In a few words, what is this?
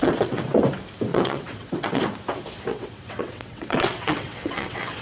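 footsteps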